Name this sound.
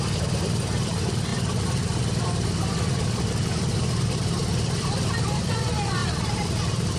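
engine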